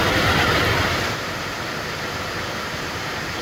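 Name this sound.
waterfall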